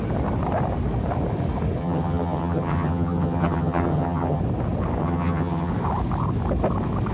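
Wind buffeting the microphone over waves breaking on a pebble beach, a steady rough rumble with uneven gusts.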